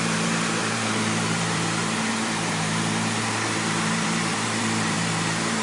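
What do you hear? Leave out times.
Cabin noise of a Cessna 310Q twin in flight.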